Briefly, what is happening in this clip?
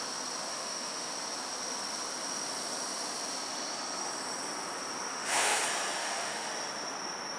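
Insects chirring in a steady, continuous high-pitched drone.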